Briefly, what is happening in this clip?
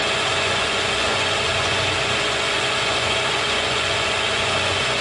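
Milling machine running steadily while drilling into a steel shaft, its spindle gearing giving a continuous steady whine.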